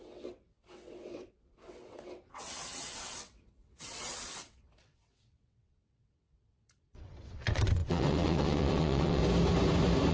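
Five short swishing strokes while hair is being styled. After a pause, a knock about seven and a half seconds in, then a loud, steady engine drone with a low hum from aircraft and machinery on an airport apron.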